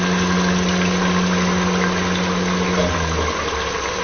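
Mutton and potato curry frying in oil in an aluminium pot, the thick masala bubbling and sizzling as a wooden spatula stirs it during the bhunao stage. A steady low hum runs underneath and stops about three seconds in.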